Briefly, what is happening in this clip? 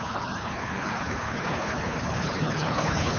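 Road traffic noise: a steady rush.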